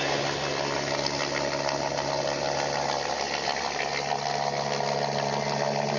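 AgustaWestland AW109 twin-turbine helicopter flying past, a steady engine and rotor drone with a few held tones.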